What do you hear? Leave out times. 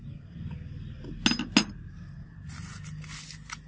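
Scattered metallic clicks and clinks as a restored pipe cutter, with its brass T-handle and threaded steel spindle, is handled and assembled.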